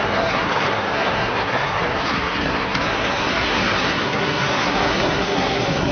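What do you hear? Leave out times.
Steady, loud rushing of wind buffeting the microphone of a moving vehicle, with no engine note standing out.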